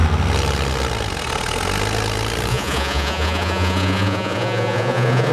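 Fiat 130-90 tractor's six-cylinder diesel engine working hard under load, pulling a weighted trailer in a tractor pull. Its pitch climbs steadily from about two seconds in, then holds high near the end.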